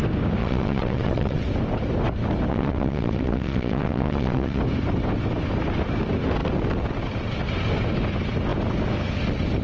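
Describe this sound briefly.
Harley-Davidson Panhead V-twin engine running steadily under way on a chopper, fitted with replacement mufflers and running well, with wind on the microphone.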